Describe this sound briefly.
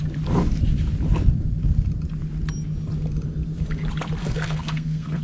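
Wind rumbling on the microphone and water lapping around a kayak hull, with scattered small clicks and knocks over a steady low hum.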